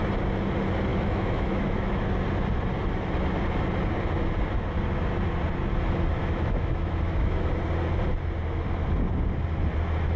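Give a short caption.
Wind buffeting a camera mounted outside on a moving truck cab, over the steady drone of the truck's diesel engine at road speed.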